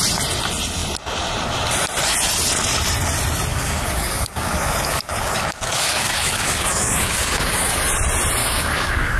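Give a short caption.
Coloured smoke bombs burning.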